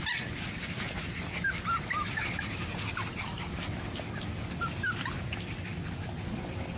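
Boxer puppies whimpering and yipping in short, high-pitched calls, the loudest a sharp yelp about a third of a second in, with scattered brief whines after it.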